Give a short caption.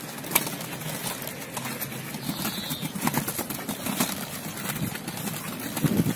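Small wheels of a child's three-wheeled kick scooter rattling and clicking over the joints of brick paving, with scuffing steps on the pavement.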